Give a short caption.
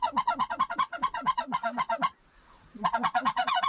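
Goose call blown hard close to the microphone.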